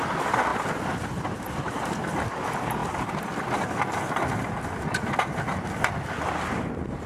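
Home-built bicycle railbike rolling along a railway track: a steady rumble and rattle of its wheels running on the rail, with a few sharp clicks scattered through it.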